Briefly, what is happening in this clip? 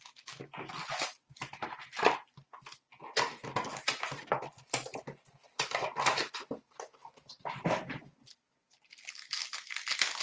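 Cardboard hobby box of Upper Deck hockey cards being opened by hand: the lid and box sliding and scraping, and foil packs rustling as they are lifted out.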